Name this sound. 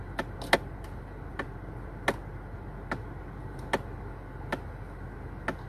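clicking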